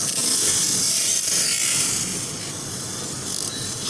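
Raccoons clambering on a tree trunk, their claws scratching and rustling in short bursts that fade after the first two seconds.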